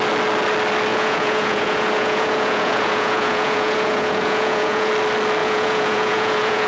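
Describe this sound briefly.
Powered parachute's engine and propeller running steadily in flight, heard from on board: a constant, even drone with a strong steady hum over a dense hiss, with no change in pitch or level.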